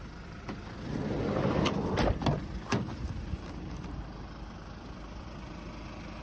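A Hyundai Grand Starex van's door being handled and opened: a rising rustle, then a handful of sharp clicks and knocks about two seconds in.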